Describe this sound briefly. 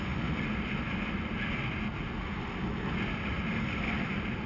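Wind rushing over the microphone of a camera worn by a paraglider pilot in flight.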